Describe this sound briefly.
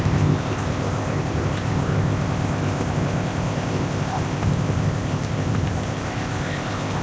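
Small outboard motor running at a steady low speed, a constant low hum over the wash of water.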